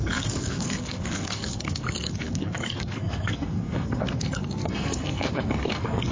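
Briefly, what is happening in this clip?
Close-miked chewing of a mouthful of spicy instant noodles: a dense, continuous run of wet mouth clicks and smacks.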